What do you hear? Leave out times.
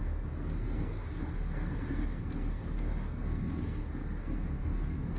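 Sport-fishing boat's engines running steadily: a low, even drone, with wind and water rushing over it.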